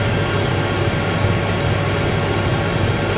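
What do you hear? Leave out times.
Electric stand mixer switched on.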